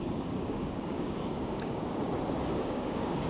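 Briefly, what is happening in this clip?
Ocean surf breaking and washing up a sandy beach, with wind buffeting the microphone.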